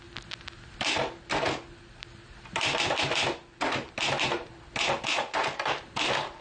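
Royal Safari II manual portable typewriter being typed on: quick runs of key strikes with short pauses between them.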